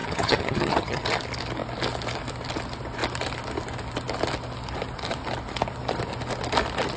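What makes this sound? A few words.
frying meat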